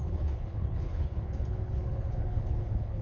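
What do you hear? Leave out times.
Scania N94 bus engine heard from inside the saloon while the bus is under way.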